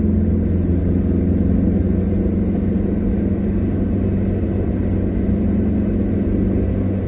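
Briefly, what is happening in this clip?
Steady rumble of a car driving along a road, heard from inside the cabin: engine and tyre noise, with a low hum that drifts a little in pitch as the speed changes.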